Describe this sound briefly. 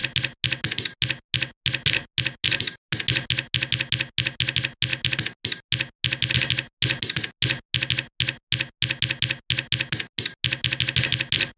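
Computer keyboard typing.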